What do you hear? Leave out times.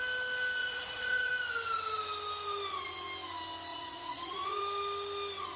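Brushless RC motor spinning a three-blade 3052 propeller at high throttle on a thrust-test stand: a loud, steady high-pitched whine.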